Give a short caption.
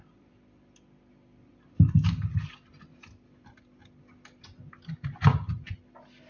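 Handling of a silicone ice-pop mold on a wooden cutting board as frozen pops are worked out of and back into it: scattered light clicks.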